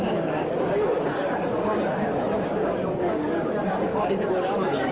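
Dinner-party crowd chatter: many people talking at once around the tables, a steady hubbub of overlapping conversations.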